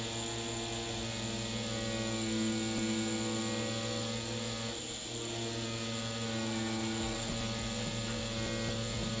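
Pen-style rotary tattoo machine running with a steady buzzing hum.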